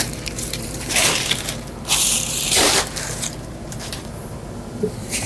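Clear plastic packaging wrap crinkling and rustling in irregular bursts as it is crushed and stuffed into a plastic garbage bag, loudest about halfway through, then quieter.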